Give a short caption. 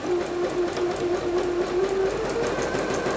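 Electric domestic sewing machine stitching a quarter-inch seam through quilting cotton.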